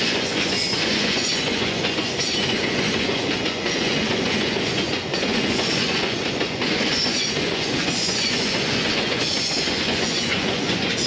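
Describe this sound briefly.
Long container freight train of Koki flat wagons passing close by, wheels clattering steadily over the rail joints with continuous running noise.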